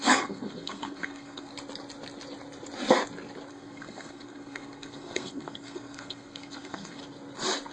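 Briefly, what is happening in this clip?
Dog eating raw rabbit and chicken leg quarters.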